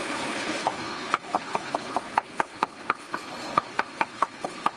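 A cleaver chopping a guava on a wooden cutting board: a quick run of sharp knocks, about four a second, starting about a second in.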